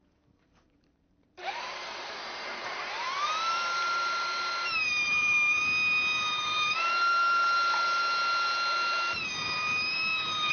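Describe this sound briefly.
Table-mounted router with a cove bit starting up, its whine rising to a steady high pitch. The pitch dips under load with cutting noise during two passes of a board along the fence.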